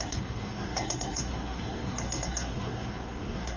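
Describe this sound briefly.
Computer mouse clicking.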